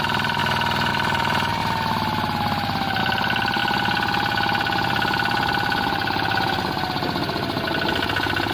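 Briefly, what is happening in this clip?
Two-wheel walking tractor's single-cylinder diesel engine running under way.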